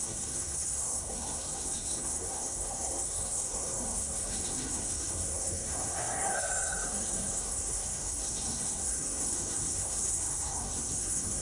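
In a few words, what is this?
diesel locomotive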